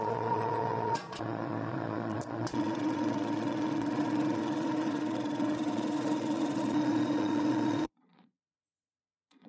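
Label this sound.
lathe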